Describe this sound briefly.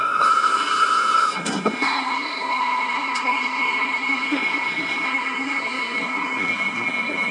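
Olmec OP800 dye-sublimation photo printer printing: three long stretches of steady motor whine while the paper is driven through.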